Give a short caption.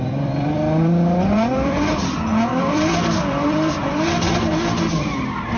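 A drift car's engine revving up and down with its tyres screeching through slides.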